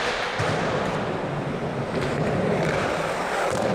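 Skateboard wheels rolling with a steady rumble, with a few sharp knocks of the board, one about midway and a couple near the end.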